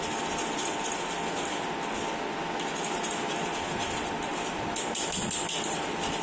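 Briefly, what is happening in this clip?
Metal spoon scraping and tapping inside a small steel tea strainer as cocoa powder is sieved through it.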